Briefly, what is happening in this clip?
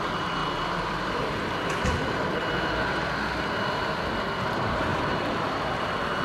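Märklin H0 model trains running along the layout: a steady whir of small motors and wheels on track, over the constant background noise of a large exhibition hall.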